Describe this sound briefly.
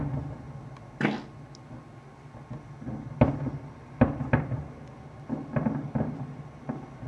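Aerial firework shells bursting at a distance: a string of about a dozen sharp booms at irregular intervals, some in quick pairs.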